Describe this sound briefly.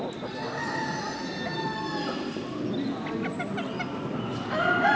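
Roosters crowing.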